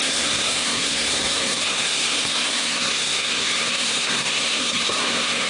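Diced lobster mushrooms, onions, carrots and celery sizzling steadily in butter in a hot saucepan, with a few faint clicks partway through.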